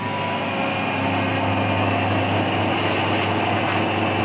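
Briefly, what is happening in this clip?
Small automatic hydraulic plastic injection-moulding machine running through its cycle. The hydraulic unit hums steadily under several clunks and clicks as the mould moves.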